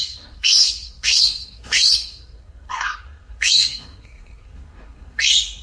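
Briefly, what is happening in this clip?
Infant macaque crying.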